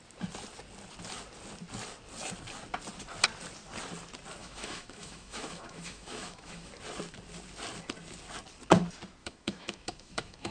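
Hands kneading and patting a large mass of bread dough in a glazed clay bowl: irregular soft pats and slaps, with one louder thump about eight and a half seconds in.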